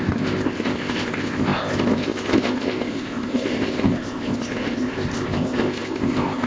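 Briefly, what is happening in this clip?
Mountain bike ridden fast down a dirt singletrack: steady tyre noise on the dirt, with frequent rattles and knocks from the bike over bumps.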